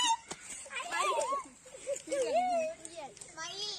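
Children's high voices calling out and laughing in play, several at once, with pitch sliding up and down.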